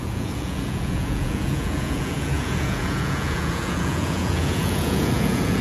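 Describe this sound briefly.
Jet airliner flying overhead.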